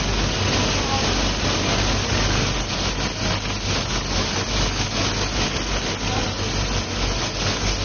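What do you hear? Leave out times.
Motor-driven belt grinder running, with a steel knife blade pressed against its abrasive belt: a steady hum under a grinding hiss.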